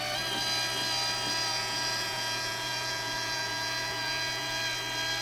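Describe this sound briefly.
Electric motor of a homemade solar-panel elevating rig running with a steady whine as it tilts a 50 W solar panel up from flat.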